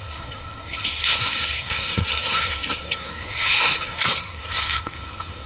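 Leaves and undergrowth rustling as hands work at the ground, with a few light clicks and one sharp snap about three and a half seconds in, the loudest sound.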